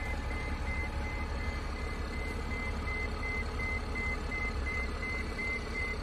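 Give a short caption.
A city transit bus backing up slowly: its reverse alarm sounds a steady, evenly repeating high-pitched beep over the low, steady running of the bus engine.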